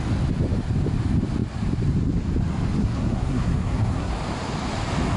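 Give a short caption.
Small waves breaking and washing up a sandy shore, with steady wind buffeting the microphone.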